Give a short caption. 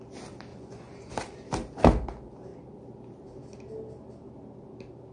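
Light taps of a stylus on a tablet.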